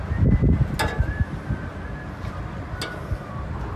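Metal kitchen tongs clicking as meatballs are picked off the grill and set on a plate: dull low thumps in the first second, then two sharp metallic clicks, about a second in and about three seconds in, each with a brief faint ring.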